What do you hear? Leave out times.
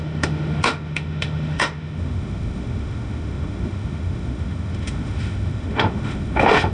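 Steel transmission parts of a T5 manual gearbox clinking, tapping and knocking as the gearbox is taken apart by hand.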